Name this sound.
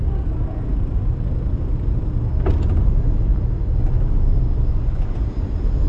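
wind noise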